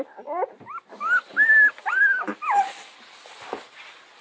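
Central Asian shepherd puppies whimpering: a run of short rising squeaks, then several longer high whines that rise and fall, loudest about one and a half seconds in, dying away after about three seconds into soft rustling.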